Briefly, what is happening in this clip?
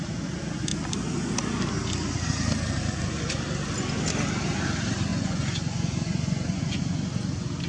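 Steady low rumble of passing road traffic with faint voices in the background.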